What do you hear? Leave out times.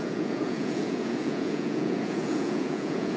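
Interior running noise of a WMATA Kawasaki 7000-series metro car under way between stations.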